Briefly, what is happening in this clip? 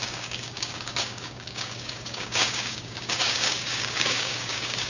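Clear plastic packaging around a bundle of hair crinkling and rustling as it is handled, in irregular crackles. A steady low hum runs underneath.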